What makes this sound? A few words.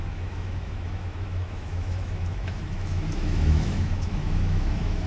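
rumble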